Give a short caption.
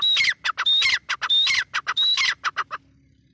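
Grey francolin (teetar) calling: a rapid run of loud, shrill repeated notes, each dropping in pitch.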